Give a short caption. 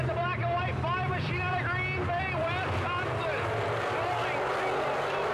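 A pack of dirt-track modified race cars at racing speed. Their V8 engines rev up and down in overlapping waves as the cars pass through the turns and down the straights.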